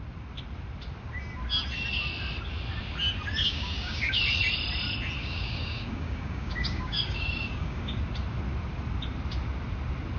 Bird Calls on Old Sib
Bird calls I recorded while strolling on a suburban road in late spring. Various types of birds with some rushing water, wind, cars, and movement noise in the background.
Recorded using Voice Memos on an iPhone 12 Pro.